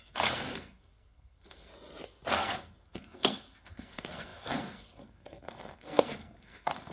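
Cardboard box being opened by hand: flaps pried up and pulled open, with several separate tearing, scraping and rustling sounds of the cardboard.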